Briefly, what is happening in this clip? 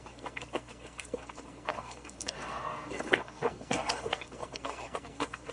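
Close-miked chewing and biting, with irregular sharp clicks and wet mouth noises.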